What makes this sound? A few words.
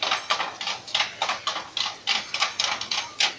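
rattle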